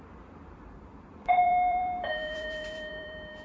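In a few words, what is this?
doorbell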